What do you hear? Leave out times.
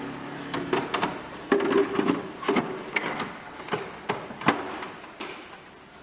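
Plastic waste bin of a GBC Auto+ 60X paper shredder being handled and slid back into the machine: a run of irregular plastic knocks and clatters.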